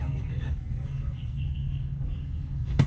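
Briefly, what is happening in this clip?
Voices of players and onlookers chattering and calling out around a baseball diamond, over a steady low rumble.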